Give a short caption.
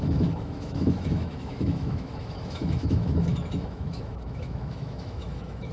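Running noise of a Kanto Railway route bus heard from inside the cabin: engine and road rumble with irregular knocks and rattles and a faint steady whine.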